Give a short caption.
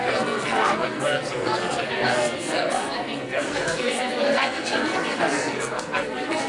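Many people talking at once in small-group conversations, a steady hubbub of overlapping voices in a large room with no single voice standing out.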